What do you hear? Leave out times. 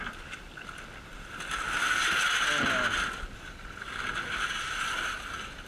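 Aluminum canoe being pushed off a sandy shore into shallow water.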